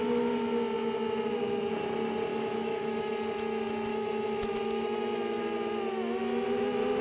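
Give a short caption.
Four brushless motors of a QAV250 quadcopter (Lumenier 2000 kv motors on Gemfan 5x3 props) whining together in flight, heard through the FPV video downlink's audio.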